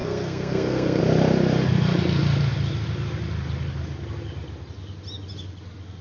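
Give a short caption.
A passing motor vehicle.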